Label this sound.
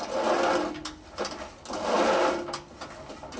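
lawn mower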